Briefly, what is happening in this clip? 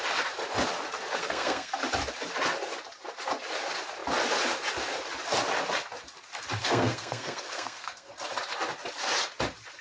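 Horsehair plaster being broken up and scraped at the foot of a wood-lath wall: continuous crunching and scraping of crumbling plaster, with many sharp knocks.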